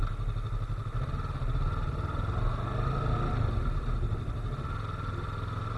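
Yamaha R3's parallel-twin engine running steadily as the motorcycle is ridden along the road, heard from the rider's onboard camera.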